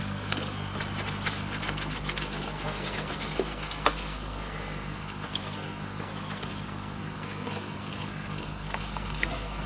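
A faint steady low hum with light clicks and taps scattered through it.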